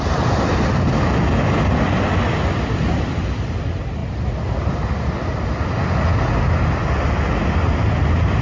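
Small waves breaking and washing up a sandy beach, with wind on the microphone. The wash swells from about half a second in, eases around the middle and builds again near the end.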